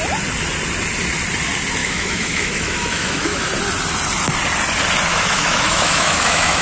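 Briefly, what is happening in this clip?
Fountain water splashing.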